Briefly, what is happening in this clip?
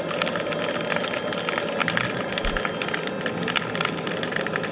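Underwater ambience heard through a submerged camera: a steady hum with several held tones and a constant fine crackle of small clicks.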